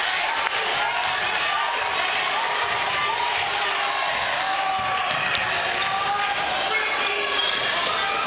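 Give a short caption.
Basketball game in a large gym: continuous crowd chatter and shouting from the bleachers.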